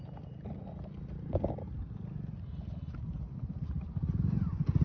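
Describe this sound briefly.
An engine running with a rapid, even chug.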